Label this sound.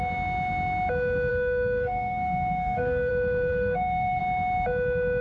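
crossing alarm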